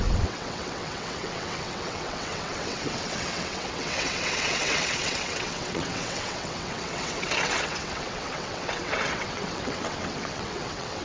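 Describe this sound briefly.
Strong wind buffeting the microphone in low rumbling gusts over a steady rush of wind.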